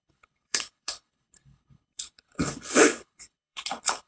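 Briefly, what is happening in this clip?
A person eating seafood close to the microphone: wet chewing and lip smacks in scattered short bursts.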